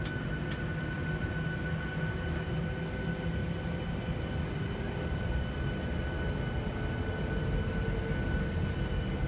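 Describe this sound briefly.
Cabin sound of a Boeing 737-800's CFM56-7B turbofans: a steady engine hum with whining tones that slowly rise.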